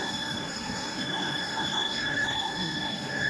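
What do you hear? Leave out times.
Steady machine whine with several high tones held over a low hum, from a large pneumatic press closed during a pressing cycle.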